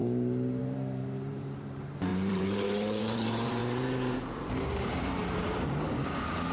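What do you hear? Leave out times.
Several cars accelerating away one after another, each engine note rising as it pulls away. The sound switches abruptly from one car to the next several times.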